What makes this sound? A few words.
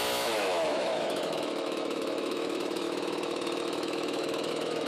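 chainsaw engine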